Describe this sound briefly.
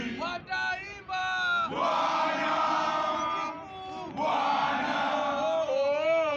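A group of young male voices chanting and singing loudly together in unison, phrase after phrase with brief dips between.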